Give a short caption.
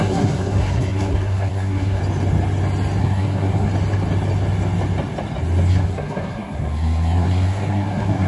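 Komatsu D85EX crawler dozer's diesel engine running steadily with a strong low hum while the dozer pushes earth with its blade.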